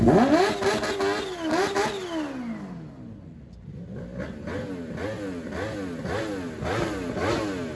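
Superbike engines, a Kawasaki Ninja H2 among them, revved while standing still: a long rev held high, then a run of quick throttle blips, each rising and falling in pitch, about two a second.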